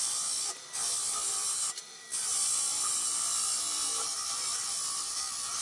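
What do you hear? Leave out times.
Carbide cutter scraping the inside of a spinning plane-wood bowl on a wood lathe: a loud, steady rasping hiss of cutting.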